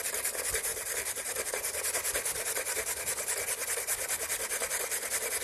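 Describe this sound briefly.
Raw peeled potato being grated coarsely on a stainless-steel box grater.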